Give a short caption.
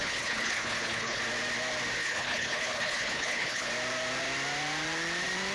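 Suzuki GSX-R1000 inline-four sport-bike engine under way, very loud and harsh. Its pitch holds steady, climbs as the bike accelerates, holds, dips and climbs again.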